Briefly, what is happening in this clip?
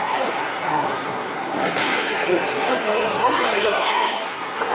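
Ice hockey game sound in an echoing rink.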